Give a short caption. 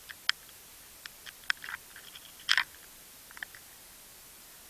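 Underwater camera recording in its sealed housing: a steady hiss with a scatter of short, sharp clicks and ticks.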